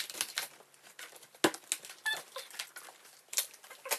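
A parcel being handled and opened: irregular knocks, clicks and rustles, the sharpest knock about one and a half seconds in.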